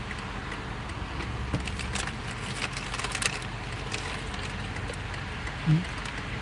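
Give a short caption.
Outdoor street ambience: a steady low rumble of road traffic.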